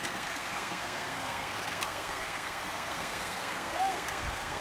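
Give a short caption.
A bunch of racing bicycles passing close on tarmac, with spectators' voices.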